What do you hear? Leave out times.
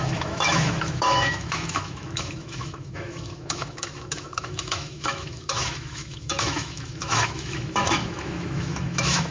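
Wooden chopsticks stirring raw duck pieces through a wet curry marinade in a stainless steel bowl, with irregular clicks and scrapes against the metal.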